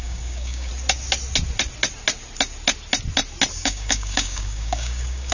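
A quick, even run of about a dozen sharp knocks, roughly four a second, starting about half a second in and lasting about three seconds.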